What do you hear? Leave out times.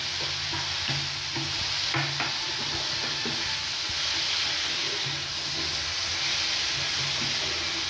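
Mashed raw jackfruit with onion and tomato sizzling in a non-stick frying pan, with a spatula scraping and knocking against the pan as it is stirred: a steady frying hiss broken by frequent short scrapes.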